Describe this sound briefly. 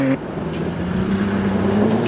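RAM 1500 RHO's twin-turbo 3.0-litre Hurricane H/O straight-six under hard acceleration on dirt, its note climbing several times as the truck pulls through the gears.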